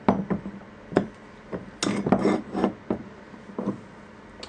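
Small clamps being set and tightened against a freshly glued wooden board: a string of separate wooden and metal clicks and knocks, with a denser rattle of handling about two seconds in.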